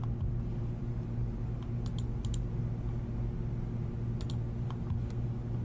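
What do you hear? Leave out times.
Isolated key presses on a computer keyboard.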